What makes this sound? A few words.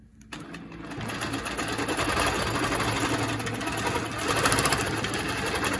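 sewing machine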